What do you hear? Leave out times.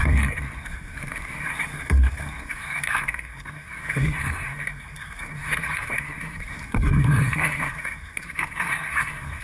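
C1 sprint canoe being paddled hard.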